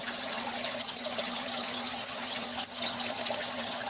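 Steady rush of running water in a crayfish tank, with a steady low hum underneath.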